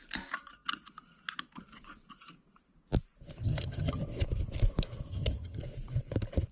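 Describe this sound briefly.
Clicks and rubbing from handling.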